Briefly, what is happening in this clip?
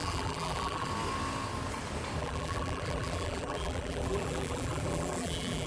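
Steady roadside traffic rumble with vehicle horns tooting briefly now and then.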